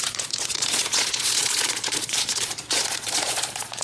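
Clear cellophane wrapper on a bakery bar crinkling as it is handled and opened: a dense, irregular run of small crackles.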